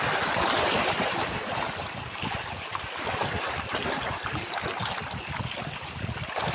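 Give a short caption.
Small sea waves washing and splashing over shallow rocks, with wind buffeting the microphone.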